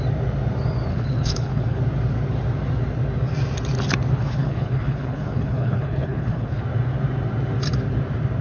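Road noise inside a moving car: a steady low rumble of engine and tyres, with a few short clicks. It cuts off abruptly near the end.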